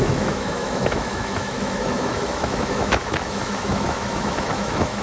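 Motorboat under way at speed: rushing engine and water noise, with wind buffeting the microphone.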